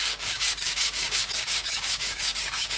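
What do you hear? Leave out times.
Sandpaper rubbed by hand over the filled wooden nose of a model jet fuselage.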